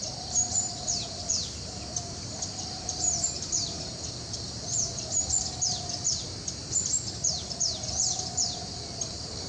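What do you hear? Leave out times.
Birds calling.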